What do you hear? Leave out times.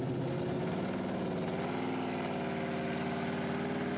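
Chevy mud truck's big-block V8 running hard under load as its tires churn through deep mud and water, with the engine pitch rising and falling.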